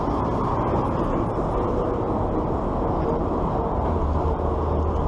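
Steady wind rush on the microphone of a camera riding on a moving bicycle, mixed with road traffic. A low hum grows stronger about four seconds in.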